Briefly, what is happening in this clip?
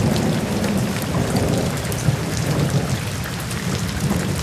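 Rain falling steadily onto a wet paved path, drops splashing on the surface.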